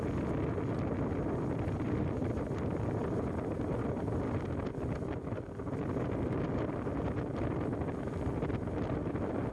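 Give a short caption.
Wind buffeting the microphone on a speedboat under way at sea, over the steady run of its motor and the rush of water along the hull.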